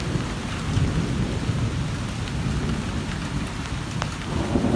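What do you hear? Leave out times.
Thunderstorm: thunder rumbling low and continuously under steady rain.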